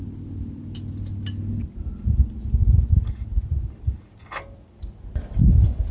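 Light metallic clicks and clinks as the nut lock and hub nut are worked off a truck's front wheel spindle. Duller low knocks come in the middle, and a louder dull thump sounds near the end as gloved hands take hold of the brake rotor.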